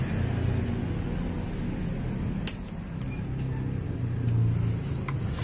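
Screwdriver tightening the bolts of a scope mount clamped on an air rifle barrel: a few small, sharp metal clicks, the loudest about two and a half seconds in, over a low steady background hum.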